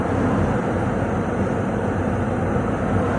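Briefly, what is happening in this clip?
Steady road and engine noise of a moving car, heard from inside.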